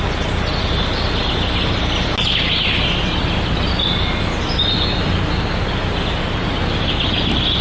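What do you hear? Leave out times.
Forest ambience.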